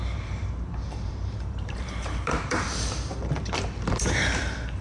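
Someone drinking from a plastic water bottle, with a few sharp clicks and short breathy rushes about two and a half and four seconds in.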